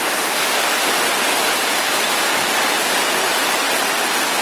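Whitewater rapids of a canoe-kayak slalom course rushing in a steady, even roar of water.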